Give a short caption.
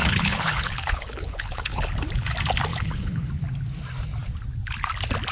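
Water sloshing and splashing close beside a kayak, full of small sharp splash ticks, over a low rumble of wind buffeting the microphone.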